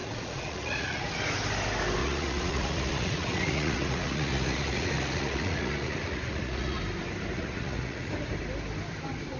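A motor vehicle's engine running close by, a low rumble that grows louder after a second or two, holds steady and eases off near the end.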